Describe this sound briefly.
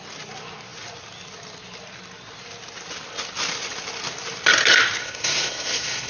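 Thin plastic food bag crinkling and rustling as a hand inside it handles and presses banana pieces.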